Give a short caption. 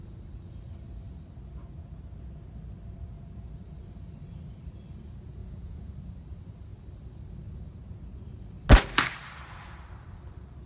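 A single .22 LR rifle shot from a Christensen Arms Ranger, a sharp crack with a smaller crack a moment after.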